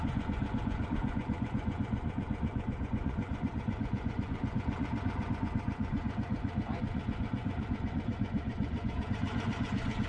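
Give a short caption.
Small fishing boat's engine running steadily under way, with an even, rapid firing pulse.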